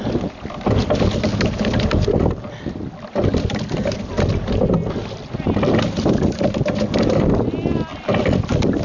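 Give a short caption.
Single racing scull being rowed steadily.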